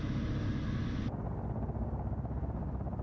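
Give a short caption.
Kamov Ka-52 attack helicopter running.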